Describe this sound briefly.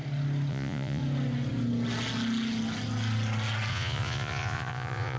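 Diamond DA42 Twin Star, a light twin-engine propeller aircraft, on its takeoff run and climb-out: a steady engine drone that grows louder with a pulsing beat.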